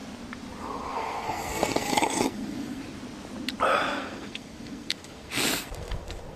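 A man sipping hot coffee from a mug with a drawn-out slurp, then breathing out and sniffing in short, separate breaths.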